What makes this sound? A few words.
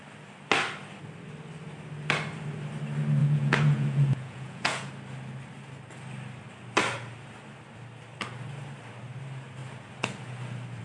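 wood sheets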